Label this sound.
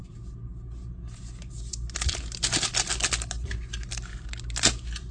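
card pack wrapper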